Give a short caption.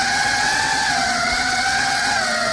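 GEPRC Cinelog 35 cinewhoop in fast flight: its brushless motors and ducted propellers give a loud, steady whine whose pitch dips and rises again and again as the throttle changes.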